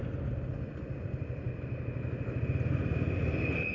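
TVS Apache RTR 160 2V's single-cylinder engine running as the motorcycle rides at low speed, with wind noise on the handlebar microphone. A thin high whine grows louder near the end as a truck passes.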